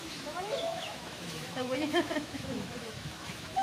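Baby macaque giving short whimpering cries that rise and fall in pitch, several in a row: the distress calls of an infant being weaned by its mother.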